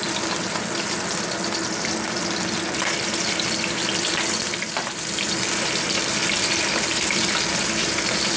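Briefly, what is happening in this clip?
Fish steaks frying in hot oil in a wok.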